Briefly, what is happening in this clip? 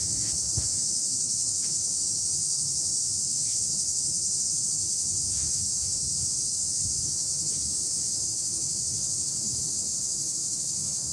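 Steady high-pitched drone of insects in garden vegetation.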